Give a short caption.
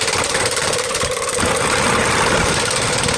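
Electric wood lathe spinning a wooden blank while a hand-held turning tool cuts into it: a steady motor hum under a scraping cutting noise that swells and dips as the tool is pushed in and eased off.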